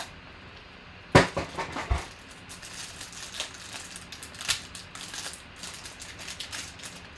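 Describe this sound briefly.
A cardboard trading-card box and its sealed card pack being opened by hand: scattered crinkles, rustles and clicks of the packaging.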